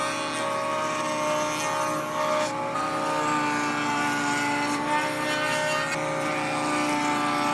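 Table-mounted router running at speed while plywood is fed against a bearing-guided bit to cut a recess. It makes a steady high motor whine whose pitch shifts slightly a few times as the cut loads it.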